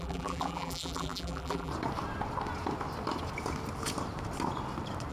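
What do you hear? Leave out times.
Tennis rally on a hard court.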